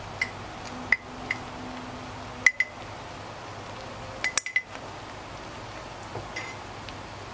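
Sharp clinks of a utensil knocking against a small dish as ground spice is tipped out into the wok, about ten in irregular groups of one to three, each with a brief ring, over a steady low hum.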